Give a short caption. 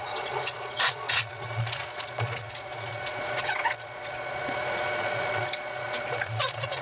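Orange juice and champagne being poured from bottles into glass champagne flutes, with light clinks of glass and bottles over a steady low hum.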